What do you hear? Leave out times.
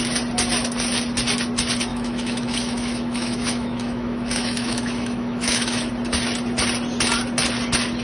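Aluminium highlighting foils crinkling and rustling in quick, irregular bursts as they are handled and folded against the hair, over a steady low hum.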